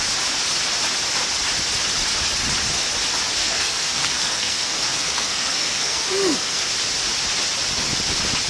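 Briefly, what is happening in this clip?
Torrential thunderstorm rain pouring down, a loud, steady, dense hiss that does not let up.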